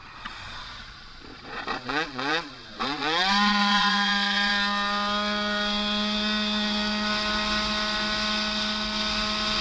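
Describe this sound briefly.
Tuned Yamaha Aerox scooter's two-stroke engine blipped up and down a few times.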